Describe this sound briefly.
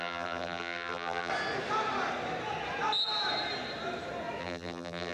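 Several voices shouting over one another in a large, echoing gym hall, the calls of coaches and spectators at a wrestling mat.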